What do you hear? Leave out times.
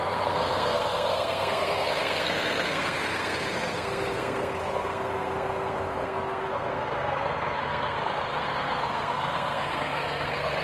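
Old farm tractors driving past one after another, their engines running steadily.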